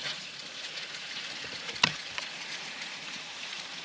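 A pot of water for noodles heating on a camp stove, a steady hiss, with one sharp knock about one and a half seconds in.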